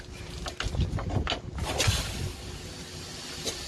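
Knocks and metallic clicks as the red air-brake coupling head of a truck trailer is handled and pushed back onto its connector, followed by a fainter steady hiss.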